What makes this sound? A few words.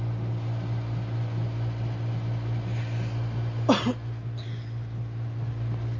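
dog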